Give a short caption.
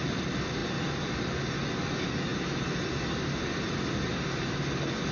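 Steady room tone: an even low hum and hiss from the room's ventilation, with no distinct events.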